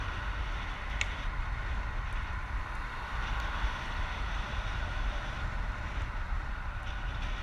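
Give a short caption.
Steady wind rumble on the microphone of a road bicycle in motion, with the hum of its tyres rolling on asphalt.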